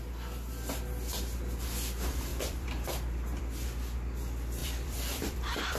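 Room tone with a steady low hum, broken by a few scattered soft knocks and rustles and a short rustle about five seconds in.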